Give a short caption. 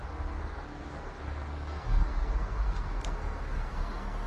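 Low rumbling noise on a clip-on microphone.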